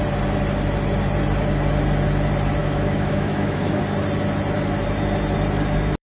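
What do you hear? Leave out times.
Vacuum pump running steadily, pumping down the gauge manifold: an even machine hum with a few constant low tones and a faint high whine.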